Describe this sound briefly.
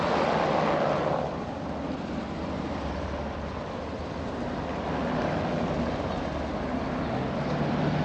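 Street traffic.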